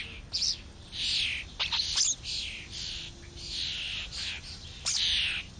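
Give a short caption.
A feeding flock of European starlings calling.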